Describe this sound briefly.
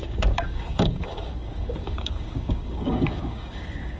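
Knocks and clunks of gear being handled and footsteps on the deck of a fishing boat.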